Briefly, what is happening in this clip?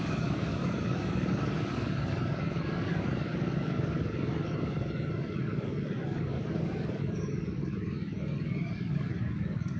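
Steady low rumble of a motor vehicle engine running.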